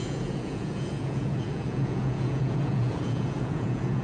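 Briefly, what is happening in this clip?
R142 subway train rolling into an underground station and slowing to a stop, with a loud rumble of wheels on rail.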